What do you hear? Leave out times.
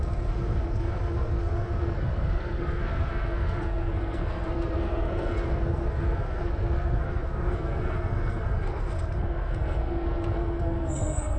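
EUY F6 e-bike's electric motor whining steadily under way, over heavy wind rumble on the microphone.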